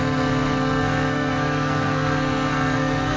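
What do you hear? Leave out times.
Racing hovercraft's engine and fan running hard and steady, close up on board.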